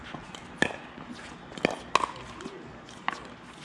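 Pickleball rally: paddles striking the plastic ball and the ball bouncing on the court, sharp pops every second or so.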